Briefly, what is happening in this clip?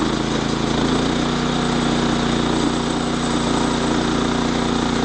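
Gasoline engine of a Norwood LM29 portable bandsaw mill running.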